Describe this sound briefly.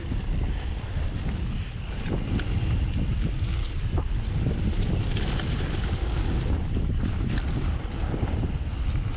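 Wind rushing over the microphone of a mountain bike riding fast down a dirt and gravel trail, with tyres rolling over the ground. Scattered short knocks and rattles come from the bike over bumps.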